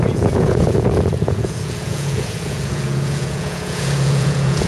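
Water rushing and splashing along a sailing yacht's hull with wind buffeting the microphone, gusty for the first second and a half. After that it settles into a steady low engine hum under the wash.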